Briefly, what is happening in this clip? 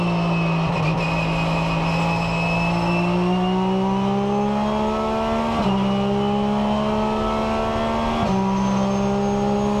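Porsche 996 GT3 RSR's naturally aspirated flat-six racing engine heard from inside the cockpit under hard acceleration. The revs climb and drop through the gear changes, with several sudden jumps up in pitch where it shifts down for corners. A thin high whine rides above the engine note.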